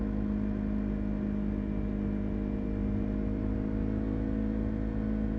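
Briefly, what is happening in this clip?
Yamaha YZF-R3's parallel-twin engine through an unbaffled Akrapovic carbon slip-on exhaust, ridden on the road in a lower gear at higher revs than usual. It holds a steady note.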